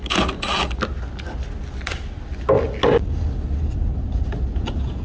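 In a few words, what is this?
cordless screwdriver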